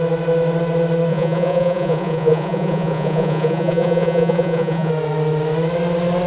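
Eachine Wizard X220 racing quadcopter's brushless motors and propellers whining steadily and loudly, the pitch wavering slightly with throttle and dipping briefly about five and a half seconds in before rising again.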